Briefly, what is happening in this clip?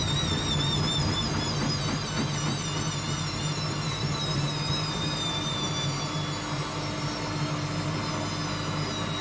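Hoover front-loading washing machine spinning an unbalanced load on its 700 rpm intermediate spin. Over a steady low hum.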